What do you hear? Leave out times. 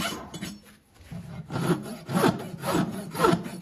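Farrier's hoof rasp filing a horse's hoof.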